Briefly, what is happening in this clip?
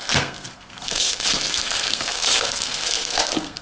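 Foil wrappers of Panini Mosaic basketball card packs crinkling and tearing as packs are ripped open, in several bursts of rustling.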